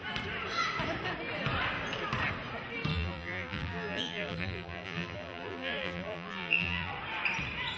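A basketball being dribbled on a hardwood gym floor, repeated bounces echoing in a large gym, with a sharp knock about six and a half seconds in.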